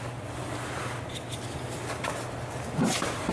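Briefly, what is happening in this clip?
Small plastic and metal clicks and rattles as a door lock actuator is handled and fitted onto a car door latch.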